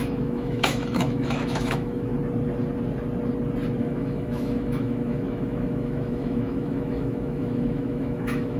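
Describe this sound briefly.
A steady low hum.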